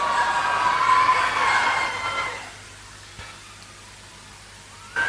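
Voices in a long, drawn-out prayer cry, several held tones fading away over about three seconds. A short near-quiet pause follows, and another held voice starts near the end.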